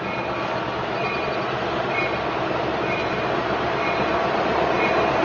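EMD diesel locomotives of a freight train running toward the listener, growing steadily louder, with a locomotive bell ringing about once a second.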